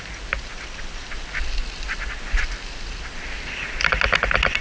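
Riding noise from a small bike: a steady low rumble of wind and rolling, with scattered short squeaks and a quick run of about eight loud, quack-like squeaks near the end.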